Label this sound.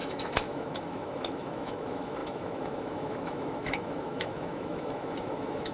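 tongs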